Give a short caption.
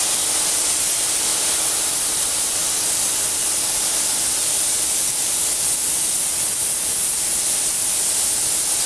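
Cutting torch of a portable CNC cutting machine giving a steady, loud hiss as it cuts through steel plate.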